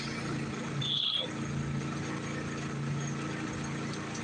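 An engine on a bowfishing boat running steadily with an even low hum, and a brief high squeak about a second in.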